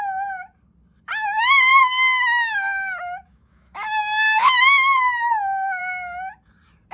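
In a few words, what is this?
dog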